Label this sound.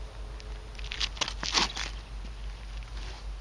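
footsteps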